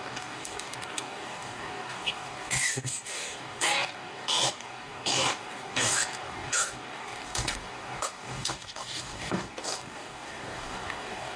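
A man with a mouthful of banana lets out a string of short, breathy, cough-like bursts, about two-thirds of a second apart, followed by a few sharp clicks.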